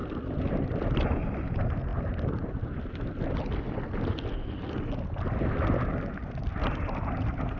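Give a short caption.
Wind rushing over a chest-mounted GoPro's microphone as a mountain bike rides fast down a rough, wet trail. Tyre noise on the wet ground and a constant clatter of knocks and rattles from the bike run underneath.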